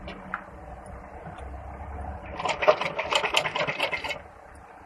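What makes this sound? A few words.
sewing machine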